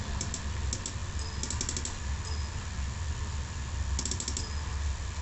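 Computer keyboard keys tapped in a few quick bursts of several clicks each, over a low steady hum.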